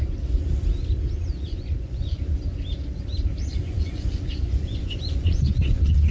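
Small birds chirping repeatedly, many short high calls that rise and fall in pitch, over a low steady rumble that grows louder and uneven near the end.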